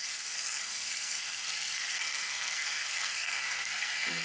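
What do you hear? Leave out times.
Butter sauce sizzling and bubbling in a frying pan, the hiss growing steadily louder.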